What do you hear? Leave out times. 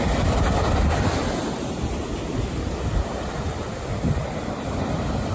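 North Sea surf breaking and washing up the sand, with gusty wind buffeting the microphone in a heavy, uneven rumble.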